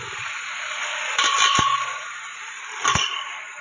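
Steady high hiss with two sharp metallic clatters, one about one and a half seconds in and one near three seconds, from a brush cutter being handled.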